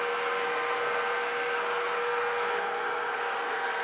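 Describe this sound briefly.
Metal lathe running with a steady whine from its drive while a drill in the tailstock chuck bores into the spinning workpiece.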